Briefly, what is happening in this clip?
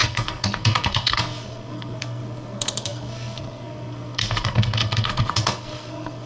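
Typing on a computer keyboard.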